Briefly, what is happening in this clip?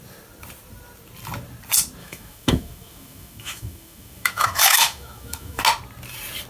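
3D-printed plastic break-action prop shotgun being worked by hand: the barrel tips open on its binding-screw hinge and snaps shut against its magnets, giving several sharp plastic clicks and clacks.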